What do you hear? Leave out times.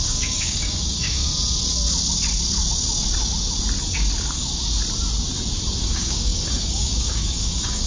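Steady high-pitched chorus of summer insects in park woodland, with faint irregular clicks and a low rumble underneath.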